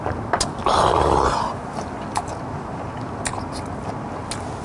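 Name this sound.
exhale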